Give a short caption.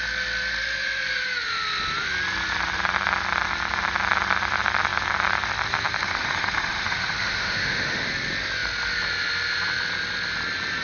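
Electric motor and propeller whine of a small radio-controlled aircraft, recorded close up by its onboard camera. The pitch dips and rises as the throttle changes, over a steady rushing noise.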